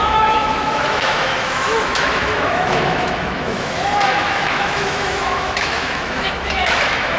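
Ice hockey rink ambience: indistinct voices and calls echoing around the arena, with a few sharp knocks of hockey sticks and puck, one about one and a half seconds in and two more near the end.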